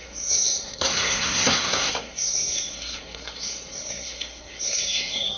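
Water poured from a cup onto the soil of a potted plant, splashing for about a second starting about half a second in. Small birds chirp repeatedly in the background.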